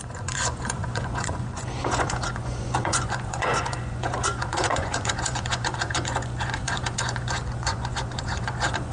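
Ratchet clicking in quick, uneven runs as a 10mm socket turns out a clutch-arm bolt on the primary clutch of a Polaris RZR XP Turbo. A low steady hum runs underneath.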